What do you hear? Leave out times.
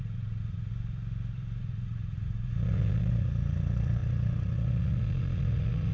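Can-Am Spyder F3-S three-wheeled roadster's engine heard from the rider's seat. It runs low and steady.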